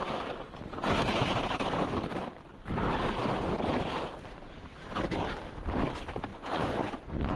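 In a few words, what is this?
skis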